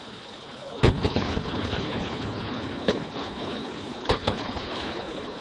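Aerial firework shells bursting: a series of sharp bangs, the loudest about a second in with two smaller ones right after it, then more near three and four and a half seconds in, each trailing off in a low rumbling echo.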